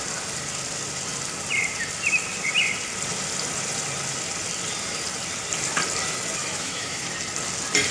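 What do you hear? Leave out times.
Chopped onions and tomatoes sizzling in oil in a pressure cooker, a steady frying hiss.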